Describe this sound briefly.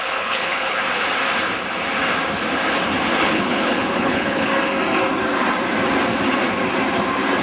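Electric passenger train passing, wheels clattering over the rail joints.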